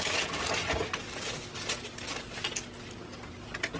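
Rummaging and handling small objects: rustling in the first second, then a few light clicks and knocks.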